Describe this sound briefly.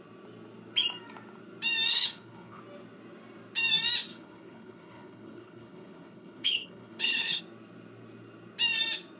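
Sunbird calling in a cage.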